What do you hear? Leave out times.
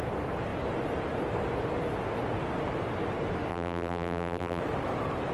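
Snowstorm wind blowing steadily, a low even rushing with a faint wavering whistle running through it.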